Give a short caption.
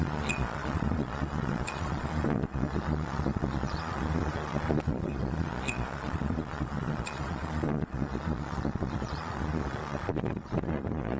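Wind buffeting the microphone: a steady low rumble with a few faint ticks.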